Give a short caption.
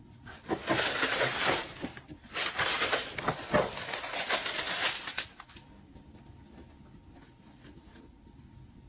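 Paper shopping bag and tissue paper rustling and crinkling as clothes are unpacked by hand.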